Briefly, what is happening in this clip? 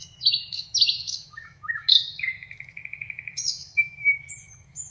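Songbirds singing in chorus: short, varied phrases and rapid trills follow one another with hardly a pause, several birds overlapping.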